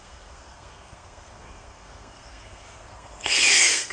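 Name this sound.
hand pump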